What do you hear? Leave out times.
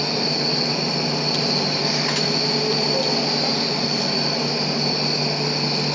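Steady chorus of night insects such as crickets: a continuous high-pitched trill that holds even throughout, with a few faint clicks.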